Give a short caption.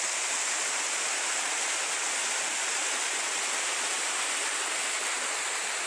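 A small waterfall splashing down a rock face and the shallow stream below it running over stones: a steady, even rush of water.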